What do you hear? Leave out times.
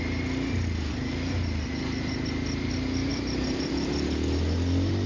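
A vehicle engine running in slow traffic, over steady road noise.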